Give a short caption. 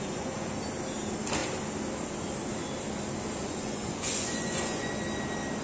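Plywood veneer roller dryer running: a steady mechanical drone with a constant low hum, broken by about five short clanks.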